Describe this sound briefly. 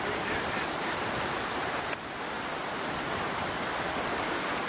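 Steady rush of stream water flowing through a flood-damaged road culvert.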